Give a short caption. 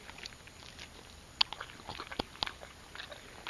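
Miniature horse biting into and chewing a banana, peel and all.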